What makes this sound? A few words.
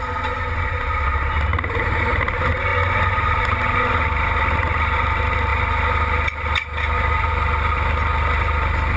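tractor engine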